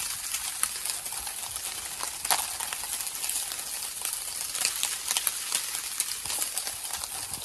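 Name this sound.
stones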